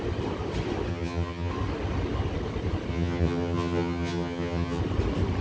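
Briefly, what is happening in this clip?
ITX-Saemaeul electric multiple unit pulling out alongside the platform.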